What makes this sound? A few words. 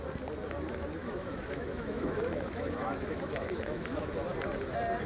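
rain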